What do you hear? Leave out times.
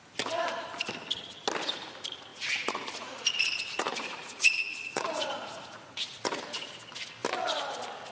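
A hard-court tennis rally: the serve.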